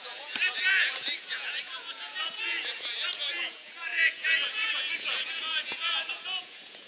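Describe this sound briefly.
Voices shouting and calling across a football pitch during play.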